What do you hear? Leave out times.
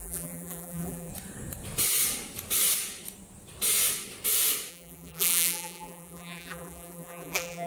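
Fiber laser welding machine firing short weld shots: about fifteen brief hisses in groups of two or three, with pauses between the groups, over the steady hum of the machine and its chiller.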